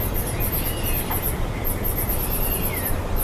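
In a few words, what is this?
bird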